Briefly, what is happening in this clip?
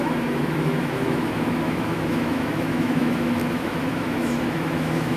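Steady low mechanical hum over a faint hiss.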